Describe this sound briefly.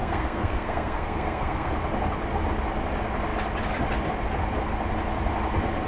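Class 313 electric multiple unit running steadily, heard from inside its driving motor car. The wheels rumble on the track under a steady hum, with a few short clicks over rail joints.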